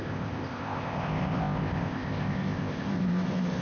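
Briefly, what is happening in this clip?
Street traffic, with motor scooters riding past close by.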